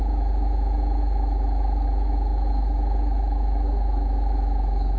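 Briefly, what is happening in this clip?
A scooter being ridden slowly through city streets: its motor running under road and wind rumble on the action camera's microphone.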